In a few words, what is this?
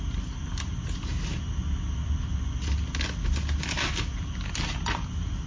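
plastic bag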